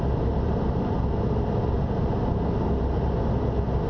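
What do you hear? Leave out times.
Steady in-flight cockpit noise of a Socata TBM 850: its Pratt & Whitney PT6A turboprop engine and MT propeller running with airflow over the cabin, a constant drone with several steady tones in it.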